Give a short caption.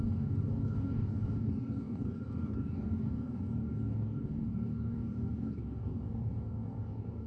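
A 2007 MCI D4500CL coach's Caterpillar C13 ACERT inline-six diesel, heard from on board as the bus is under way.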